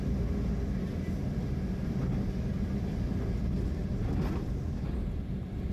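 Steady low rumble of engine and road noise heard from inside a moving road vehicle, with a brief louder swell about four seconds in.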